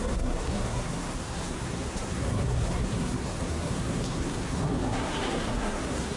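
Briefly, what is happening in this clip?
Steady rain with rolling thunder.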